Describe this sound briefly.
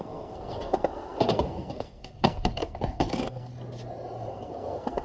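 Skateboard wheels rolling over concrete and skatepark ramps, with repeated sharp clacks of the board popping and landing.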